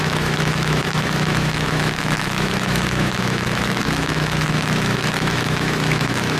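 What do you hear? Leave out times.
Rain falling steadily, with many separate drops ticking sharply as they land, over a low steady hum.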